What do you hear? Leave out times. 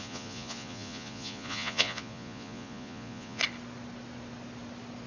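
A flashlight's anodized-aluminium head being unscrewed from its body by hand.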